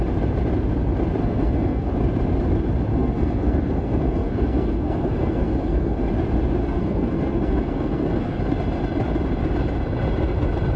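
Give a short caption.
Freight train of loaded tank cars rolling across a railway bridge: a steady loud rumble and clatter of wheels over the rail joints.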